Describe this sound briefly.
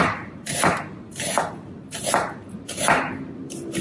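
Knife slicing a red onion on a bamboo cutting board.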